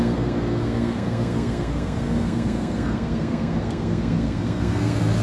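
Steady motor-vehicle traffic noise from a highway, with a low engine hum running under it.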